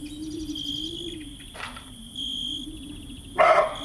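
Insects chirping in short, evenly repeated high pulses over a low steady hum. There is a faint click about two seconds in and a louder short knock near the end.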